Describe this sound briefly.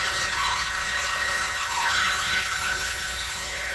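Small handheld electric air blower running with a steady whirring whine, blowing out wet acrylic paint.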